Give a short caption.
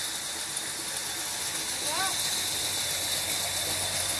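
Band sawmill running steadily with a constant hiss while a large beam of hardwood is guided along the blade.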